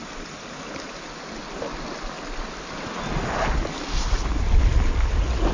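Steady rush of running water from a garden stream, with wind buffeting the microphone as a low rumble from about three seconds in.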